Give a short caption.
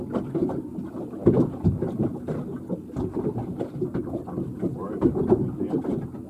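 A steady, muffled low rumble of a small boat at sea.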